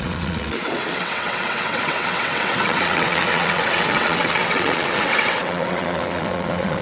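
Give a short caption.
Kubota DC-105X combine harvester running as it cuts rice.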